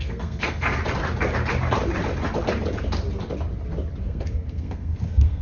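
Scattered hand-clapping from a small audience: a run of many quick claps that starts about half a second in and tapers off, with a few stray clicks after.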